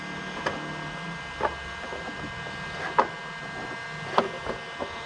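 A few light, scattered clicks and taps of a small screw and fingers against the plastic blower motor resistor housing as the screw is started by hand, over a faint steady low hum.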